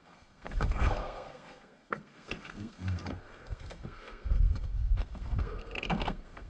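Scrambling over broken, blocky rock: scattered clicks, scrapes and clatters of hands, boots and gear on the rock, with low rumbles on the microphone about halfway through.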